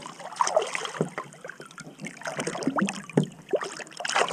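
Water splashing and sloshing against a small boat, with uneven knocks and handling noises.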